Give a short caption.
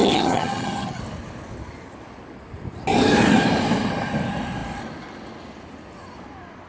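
Traxxas X-Maxx electric RC monster truck's brushless motor whining as it drives and accelerates across grass, in three bursts.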